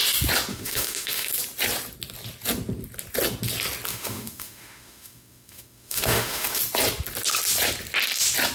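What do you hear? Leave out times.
Hands squeezing, stretching and kneading thick clay-mixed slime, giving dense wet crackling pops and squelches as air pockets burst.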